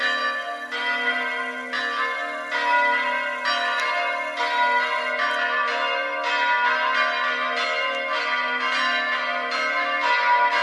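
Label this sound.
church bells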